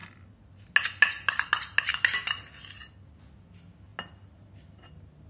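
Metal spoon clinking and scraping against a stainless steel bowl: a quick run of ringing clinks lasting about two seconds, then one more single clink a second later.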